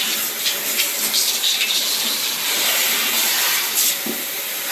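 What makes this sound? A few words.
water spray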